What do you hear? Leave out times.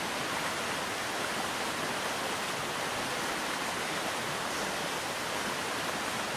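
Steady rush of a rocky trout stream, fast water running over rocks.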